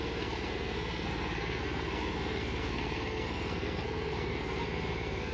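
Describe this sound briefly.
The Greaves 10 HP engine of a three-wheel reaper binder runs steadily under load while the machine cuts wheat.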